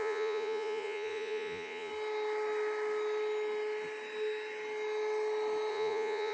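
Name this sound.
vacuum cleaner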